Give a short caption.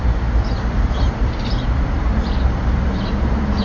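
City traffic rumble.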